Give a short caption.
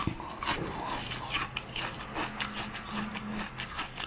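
Biting and chewing of a firm green spiral-shaped food, with many short crunches and wet mouth clicks in an irregular run.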